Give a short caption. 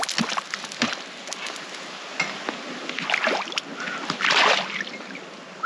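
Axe chopping through pond ice.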